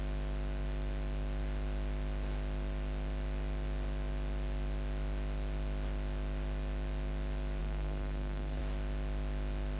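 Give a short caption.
Steady electrical hum with a stack of fixed tones over a faint even hiss, unchanging throughout.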